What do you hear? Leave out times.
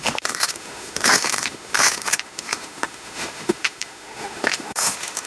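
Long-handled hoe striking and scraping into dry, crumbly soil.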